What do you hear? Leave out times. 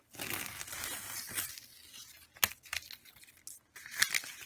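A cut vinyl stencil being peeled off a painted wooden board.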